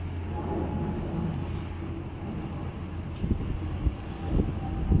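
Steady low rumble of a river cruise boat under way, with wind gusting on the microphone in the second half.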